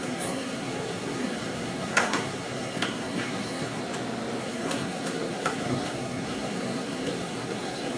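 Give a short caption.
Steady machine hum in a linear accelerator treatment room.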